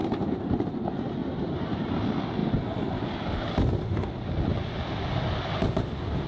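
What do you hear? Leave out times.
Aerial fireworks display: shells bursting over a continuous low rumble.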